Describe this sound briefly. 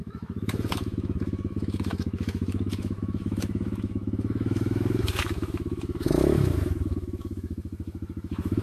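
Enduro motorcycle engine running at low, varying revs.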